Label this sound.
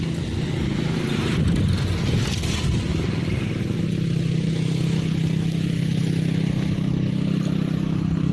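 engine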